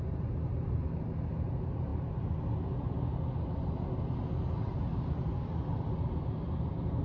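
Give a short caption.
Steady road and wind noise of a car travelling at highway speed, heard from inside the car: a heavy, unbroken low rumble.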